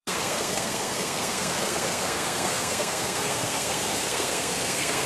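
Mountain stream rushing steadily: an even, unbroken noise of running water that starts abruptly after a brief gap at the very start.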